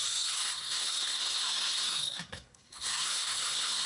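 Electric screwdriver driving screws into an RC truck's chassis: a motor whine that slowly drops in pitch as each screw tightens. It runs twice, stopping briefly about two and a half seconds in and starting again.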